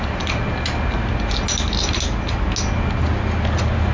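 Stainless steel pipe-nipple extractor being handled and fitted into a pipe nipple and coupling: scattered, irregular light metal clicks and short scrapes, a cluster of them about halfway through.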